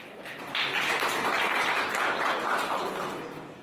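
Audience applauding. It starts suddenly about a second in and fades out toward the end.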